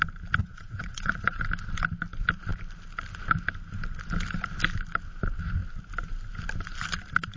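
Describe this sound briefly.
Drift trike running over snow, heard from a camera on the rider: a heavy wind rumble on the microphone with constant rattling and knocks from the trike, over a steady high hum.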